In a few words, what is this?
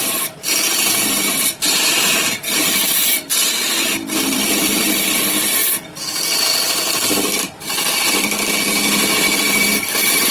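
wood abrading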